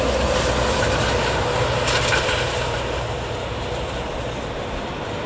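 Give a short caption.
Embraer E190's two GE CF34-10E turbofan engines running at taxi power, a steady jet whine over a low rumble.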